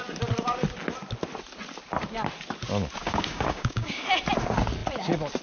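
Horses' hooves clopping irregularly on the stones of a steep, rocky forest trail as the horses walk downhill.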